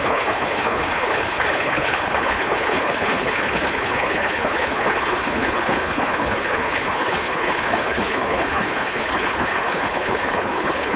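Freight train's tank cars and boxcars rolling past, their steel wheels running over the rails in a steady noise.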